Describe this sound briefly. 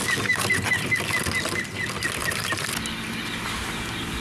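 Blue crabs scrabbling in a wire crab trap, their legs and claws clicking and scraping on the mesh.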